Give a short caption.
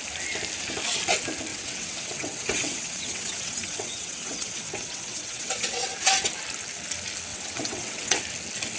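Chicken in masala sizzling steadily as it fries down in a pan, the masala roasting and thickening. Short clicks and knocks come now and then as a slotted spoon stirs it against the pan.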